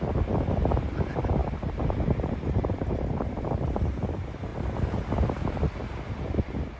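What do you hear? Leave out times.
Wind buffeting the microphone: a loud, steady, gusty rumble.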